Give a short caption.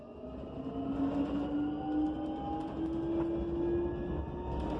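Electric traction motors of a 2019 BYD K9M battery-electric bus whining as it pulls away and accelerates, over steady road noise.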